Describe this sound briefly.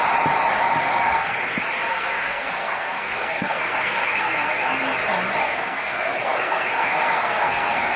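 Pink TESCOM high-airflow negative-ion hair dryer running continuously as it is moved over the hair, its rushing air and motor hum swelling and dipping.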